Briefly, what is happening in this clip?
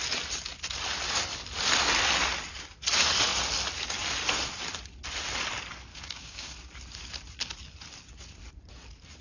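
Dry fallen leaves and twigs rustling and crackling as a hand works through the forest-floor litter to pick a mushroom.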